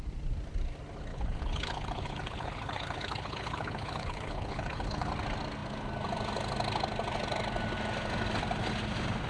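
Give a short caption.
A train running close by: a low rumble.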